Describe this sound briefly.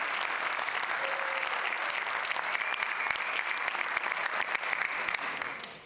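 Audience applauding steadily.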